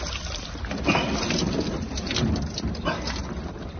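Water splashing and dripping off a stringer of catfish as it is hauled up out of the lake, with irregular splashes through the lift.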